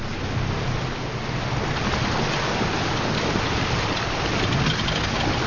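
Wind buffeting a microphone that has no windscreen, a loud rumbling rush, with a vehicle engine running underneath.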